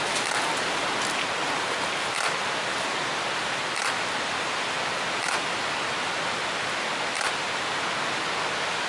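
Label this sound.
camera shutter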